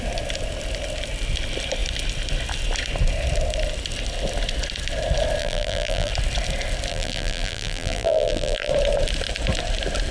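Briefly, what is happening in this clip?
Sound heard underwater through a GoPro camera's microphone: a low wash of water with recurring soft swells and scattered small clicks and knocks.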